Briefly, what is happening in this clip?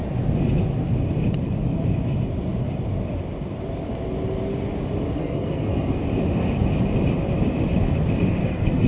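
A car driving along a road, heard as a steady rush of road and wind noise.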